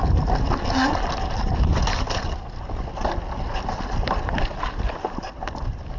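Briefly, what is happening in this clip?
Mountain bike riding fast downhill on rough forest singletrack: a steady rumble of wind on the microphone and tyres on dirt, with frequent sharp knocks and rattles as the bike jolts over rocks and roots.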